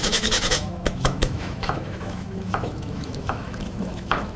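A whole nutmeg grated on a fine rasp grater in rapid, even strokes, stopping about half a second in. After that, a few scattered light knocks and scrapes of a spoon against cookware.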